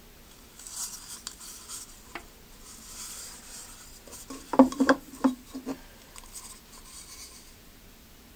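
Hands handling carved wooden kuksa cups: faint rubbing and scraping, then a quick cluster of five or six hollow wooden knocks a little past the middle as a cup is set against the wooden board.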